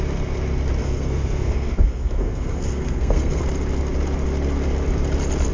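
Small motorcycle engine running steadily while riding, with wind rumbling on the camera microphone.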